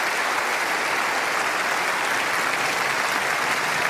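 Large audience applauding steadily at the end of a speech.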